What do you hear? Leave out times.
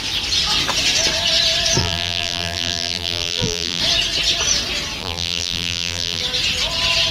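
Many birds chirping and twittering without a break.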